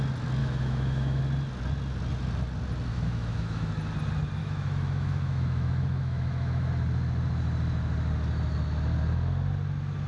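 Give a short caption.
Honda Valkyrie F6C's flat-six engine running at road speed over a steady hiss.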